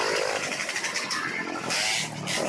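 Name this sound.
motorcycle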